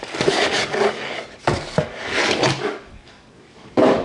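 Cardboard box flaps and plastic packaging rustling as a parcel is unpacked by hand, with two sharp knocks about one and a half seconds in, a third of a second apart. Near the end it goes quiet.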